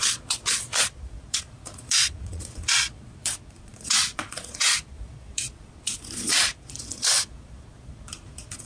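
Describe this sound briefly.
Small magnetic metal balls clicking and snapping together as they are handled and pressed into place, in sharp irregular clicks.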